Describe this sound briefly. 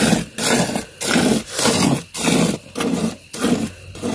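A cow being milked by hand.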